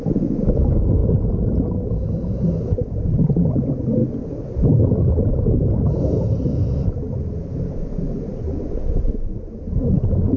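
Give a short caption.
Scuba regulator breathing heard underwater.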